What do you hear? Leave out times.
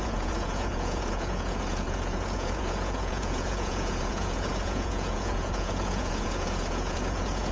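Steady rain with a constant low rumble underneath and no distinct thunderclaps.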